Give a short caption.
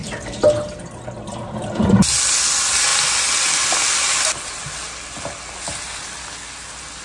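Tap water running into a stainless-steel sink and through cooked glass noodles held in a mesh strainer, as they are rinsed in cold water.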